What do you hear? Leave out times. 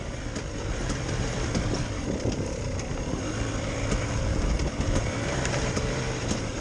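Enduro motorcycle engine running at low, fairly steady throttle along a forest trail.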